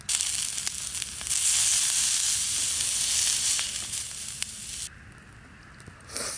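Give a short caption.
Well-marbled meat frying in its own rendered fat in a hot pan.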